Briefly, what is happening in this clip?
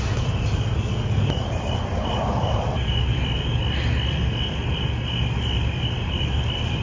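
Crickets chirping steadily in a continuous, finely pulsing trill, over a low rumble.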